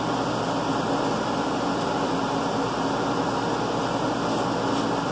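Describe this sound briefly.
Steady mechanical hum and hiss of a running machine, with a few faint clicks.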